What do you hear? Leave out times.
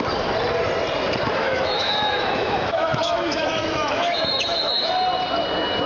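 Basketball game sound in a gym: many voices talking and calling out in a large hall, a basketball bouncing, and short high sneaker squeaks on the hardwood court.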